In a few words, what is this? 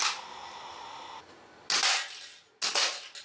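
airsoft pistol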